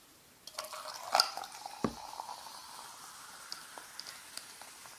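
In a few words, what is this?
soda can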